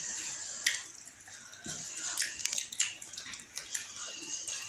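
Eating with the hands: fingers mixing rice and curry on plates, with chewing and irregular small clicks and scrapes.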